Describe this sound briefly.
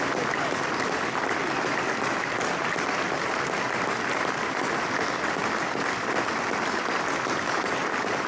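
Sustained applause from a large crowd.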